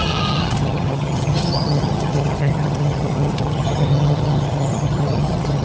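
A Zwartbles lamb giving one short, high, wavering bleat at the start, then a single brief knock about two and a half seconds in.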